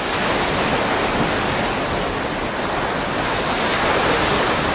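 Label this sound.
noise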